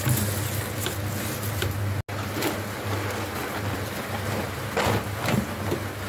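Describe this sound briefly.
Handling sounds of a wicker basket and plastic bags.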